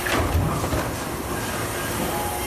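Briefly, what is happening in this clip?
Large mechanical stamping press running a multi-station die for sheet-metal drawing.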